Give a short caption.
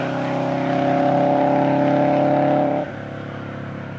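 Bug-eye Subaru WRX's turbocharged 2.0-litre flat-four driving past fast: it builds as the car approaches, peaks with a rush of tyre and wind noise as it passes, and drops in pitch.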